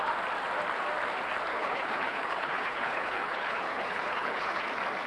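Audience applauding and laughing: a steady, dense clapping.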